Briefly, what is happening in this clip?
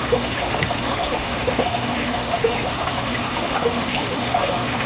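Water pouring and splashing steadily from a filter return hose into a koi tub, with a low steady hum underneath.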